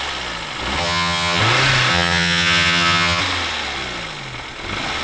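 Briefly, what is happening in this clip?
Daihatsu JB-JL 660 cc turbocharged four-cylinder engine idling and revved in about six short blips, each rising and dropping back to idle.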